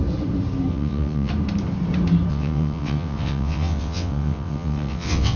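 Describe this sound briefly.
ZiU-682G trolleybus running, heard from inside the cabin: the traction drive's whine falls slowly in pitch as it slows.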